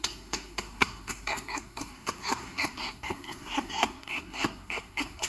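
African grey parrot clicking and gnawing with its beak on a hand-held wooden perch stick: a quick run of sharp clicks, about four a second, with short soft squeaks mixed in.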